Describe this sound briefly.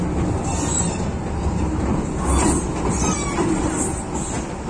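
MTR Tsuen Wan Line M-Train heard from inside a car while running between stations: a steady rumble of wheels on track, with a few brief high-pitched wheel squeaks.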